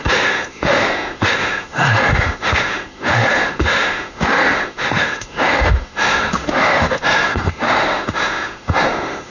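A walker's footsteps on a rocky dirt trail, a short tread every half second or so, with the walker's breathing rising and falling between them.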